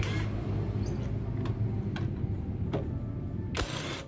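Bull BL127 20 V cordless impact wrench hammering on a motorcycle's kick-start lever bolt to loosen it: a steady rattling drive with sharp ticks, a louder burst near the end, then it stops.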